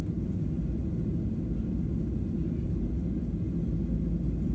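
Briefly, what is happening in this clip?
Cabin noise of a Boeing 737 on its takeoff roll, heard from a window seat over the wing: the jet engines at takeoff power and the wheels on the runway make a steady, deep rumble.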